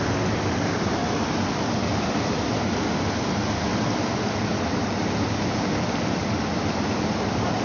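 Fast, muddy floodwater rushing in a steady, continuous churn of turbulent water.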